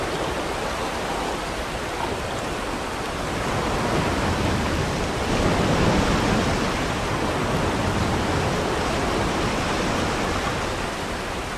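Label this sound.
river rapids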